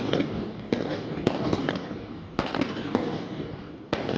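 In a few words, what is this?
fireworks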